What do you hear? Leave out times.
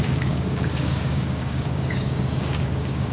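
Sea water dripping and trickling around a creel of crabs as it is lowered on a rope into the sea, with scattered small drips and splashes over a steady low hum.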